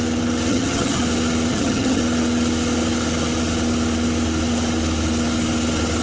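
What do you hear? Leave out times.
Single-engine light airplane's piston engine and propeller running steadily at takeoff power through lift-off and climb-out, heard inside the cockpit: an even drone with a strong low hum.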